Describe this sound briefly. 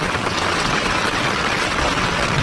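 Steady heavy rain falling on a paved road and the surroundings.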